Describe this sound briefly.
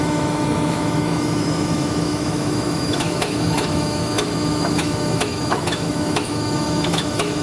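Hydraulic forging press running.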